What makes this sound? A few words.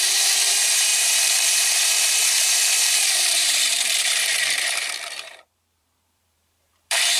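food processor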